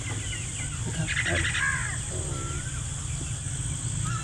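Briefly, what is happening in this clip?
Birds calling.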